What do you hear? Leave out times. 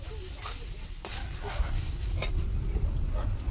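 Metal spatula stirring and scraping grated coconut around a steel kadai, a steady dry scratching with a few sharp clinks of metal on the pan, as the coconut is roasted over a wood fire.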